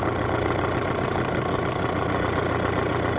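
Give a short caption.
Small Jean Comby UNIS live-steam toy engine running steadily under gas firing, a fast even chuffing clatter over a steady hiss.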